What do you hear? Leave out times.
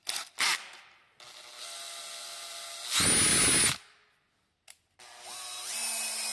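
Makita DDF482 18 V cordless drill driver turning a lathe's feed screw through a 3D-printed power feed adapter. It runs in bursts: two short blips.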